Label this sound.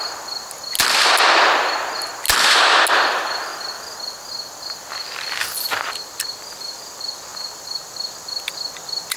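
revolver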